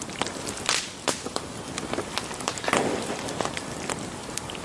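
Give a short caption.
Wood campfire crackling, with many irregular sharp pops and snaps over a faint steady hiss.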